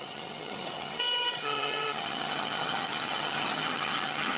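A miniature ride-on locomotive's horn sounds two short notes about a second in, a higher one and then a lower one. After that the train's wheels running on the rails grow louder as it approaches.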